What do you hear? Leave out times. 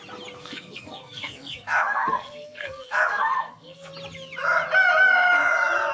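A flock of free-range chickens clucking and chattering, with many small calls overlapping throughout.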